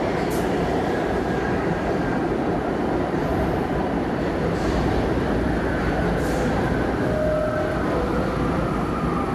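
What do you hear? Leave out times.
R62A subway train pulling out of the station along the platform, loud and steady with wheel and track noise, a falling tone early on and short high hisses and squeals.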